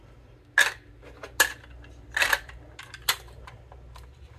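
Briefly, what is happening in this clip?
Small hard plastic clicks as translucent plastic blast-effect pieces are set into the blue plastic storage bin of a Transformers toy trailer.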